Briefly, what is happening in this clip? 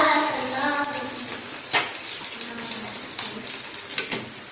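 Thin, lentil-like soup poured from an aluminium pot through a stainless steel mesh strainer into a plate, making a soft steady splashing wash with a couple of sharp metal clinks.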